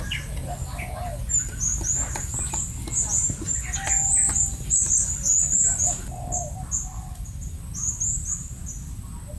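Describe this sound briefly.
Small birds chirping outdoors.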